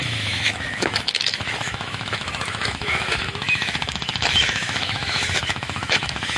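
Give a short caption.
Footsteps crunching on the loose stone ballast of a railway track.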